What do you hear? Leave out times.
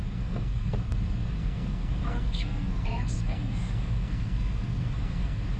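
Steady loud drone of airflow and cockpit noise in a glider in flight, even throughout.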